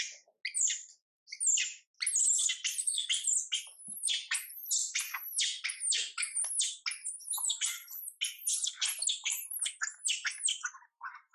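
Baby macaque screaming in distress: a fast, unbroken string of shrill, high-pitched cries. Near the end it eases into a few shorter, softer calls.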